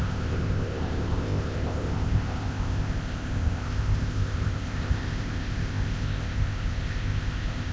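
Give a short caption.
City street traffic: cars and motorbikes passing over a steady low rumble, with faint voices now and then.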